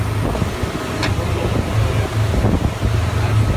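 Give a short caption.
Boat engine running with a steady low drone, under a haze of wind and water noise.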